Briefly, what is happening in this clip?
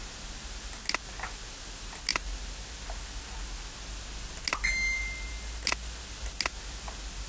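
Computer mouse clicking: about a dozen sharp single clicks at irregular intervals, over a faint steady low hum.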